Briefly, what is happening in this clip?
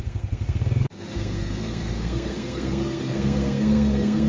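Loaded dump truck's diesel engine running with a low, even pulse as it pulls away.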